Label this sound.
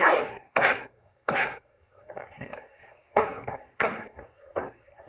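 frying pan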